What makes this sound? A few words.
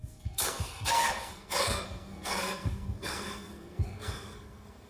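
man coughing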